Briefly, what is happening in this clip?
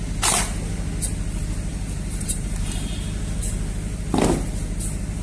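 Cadets' boots stamping in unison during foot drill.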